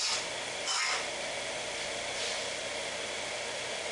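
Two short rasping scrapes, about a third of a second and a second in, as a 100 W incandescent light bulb is screwed into its socket to add load, over a faint steady hiss.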